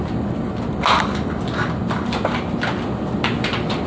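Handling clicks as a metal tool shank is seated in a cordless drill's chuck: one sharp click about a second in, then a few faint ticks. The drill motor is not running.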